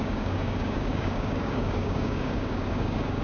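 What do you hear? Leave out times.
Steady engine and tyre noise of a vehicle driving on an asphalt road, heard inside its cabin, with a constant low hum.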